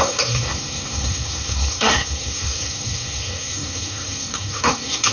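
Hot mustard oil sizzling steadily in a kadhai as fried golden-brown onions are scooped out with a metal spoon, with several sharp metallic clinks of the spoon against the pan and bowl, the loudest about two seconds in.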